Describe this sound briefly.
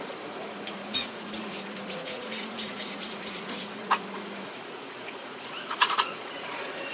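Hand tools and metal engine parts clinking and knocking while an LS V8's inlet manifold is unbolted and lifted off, with several short sharp knocks scattered through.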